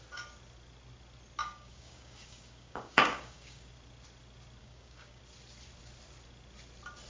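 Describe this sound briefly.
Brass-headed hammer striking a steel punch set against the bearing on a motorcycle steering stem, driving the bearing off: sharp metallic clinks at uneven intervals.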